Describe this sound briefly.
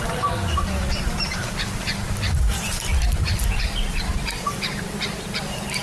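Birds calling and chirping.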